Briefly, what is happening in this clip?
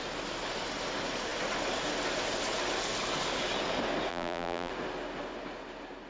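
NSW C32-class steam locomotive 3112 and its carriages passing close by.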